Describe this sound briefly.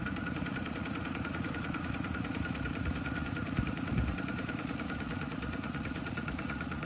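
Kubota M108S tractor's diesel engine running under load while towing a two-wheel tractor and loaded trailer out of deep mud.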